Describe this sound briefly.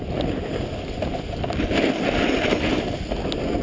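Snowboard sliding down a groomed piste: the board scraping over packed snow and wind rumbling on the microphone.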